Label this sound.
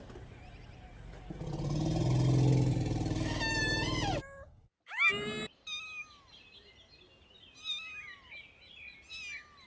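dog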